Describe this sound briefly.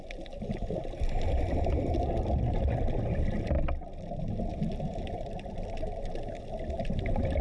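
Muffled underwater water noise, rushing and gurgling in strong surges.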